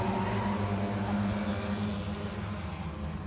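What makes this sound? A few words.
race cars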